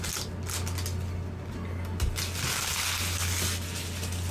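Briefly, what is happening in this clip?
Foil baseball-card pack wrapper crinkling and rustling as the pack is handled and opened in gloved hands.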